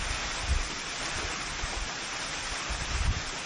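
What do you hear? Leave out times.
Three-tiered waterfall about 72 m high, its falling water making a steady rushing hiss. Irregular low gusts of wind buffet the microphone throughout.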